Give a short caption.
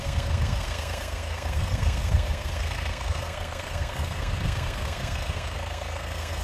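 Small engine of a motorized spray pump running steadily, feeding a hand lance that sprays a fine mist, with a gusting low rumble underneath.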